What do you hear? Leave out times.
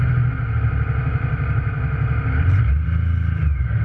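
Yamaha YXZ1000R side-by-side's three-cylinder engine running under load on a trail, heard from inside the cab.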